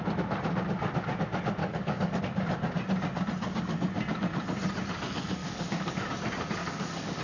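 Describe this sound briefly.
Steam locomotive working a passenger train past, its exhaust and running noise growing louder as it approaches.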